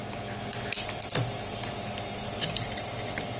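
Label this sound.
metal pry tool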